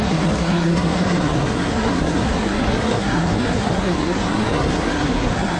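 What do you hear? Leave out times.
Steady low rumble of road traffic beside a bus stop.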